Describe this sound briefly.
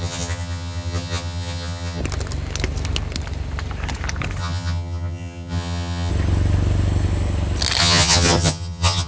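A car tyre rolling slowly over brittle objects, crushing plastic and toys in separate runs. It starts with a long stretch of sharp cracks and crackling.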